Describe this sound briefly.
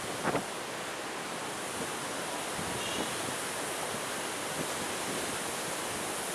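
Strong coastal wind and sea surf making a steady rushing hiss, with wind buffeting the microphone.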